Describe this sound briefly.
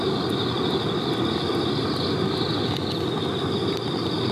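Steady high-pitched chorus of night insects over a constant low rumble.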